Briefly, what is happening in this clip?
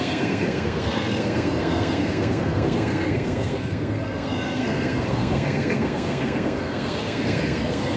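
Double-stack intermodal freight train's container well cars rolling past at close range: a steady loud rumble with wheels clicking over the rail joints, and a thin steady high tone running through it.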